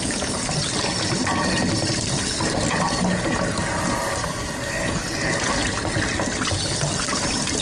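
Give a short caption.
Water rushing and splashing steadily as a flushing wand sprays inside a Suburban RV water heater tank and runs back out of the open anode port, rinsing out loose scale.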